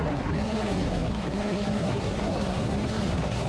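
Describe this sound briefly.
DJI Phantom 2 quadcopter's motors and propellers droning steadily, heard from the on-board GoPro, with the pitch wavering a little as the motors adjust. Wind buffets the microphone throughout.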